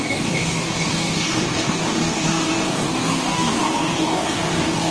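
Siemens-Adtranz Type A1 metro train pulling into the station and slowing. Its GTO-VVVF traction inverter whines with several steady tones over the rumble of the wheels.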